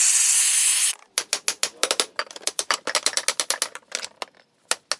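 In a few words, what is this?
spray can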